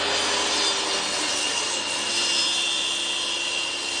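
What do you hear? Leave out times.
Knocks and handling noises with two brief louder scraping stretches.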